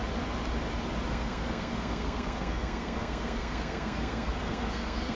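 JR 205-series electric train, a steady low rumble with a faint continuous hum.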